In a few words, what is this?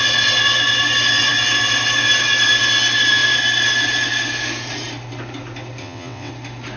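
bandsaw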